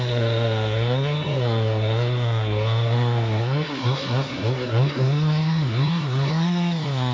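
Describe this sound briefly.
Husqvarna 395 XP two-stroke chainsaw cutting into a trembesi trunk at high revs, its engine pitch dipping and recovering over and over as the chain bites into the wood.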